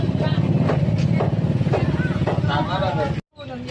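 A small engine running steadily with a low, fast-pulsing rumble; it cuts off suddenly near the end.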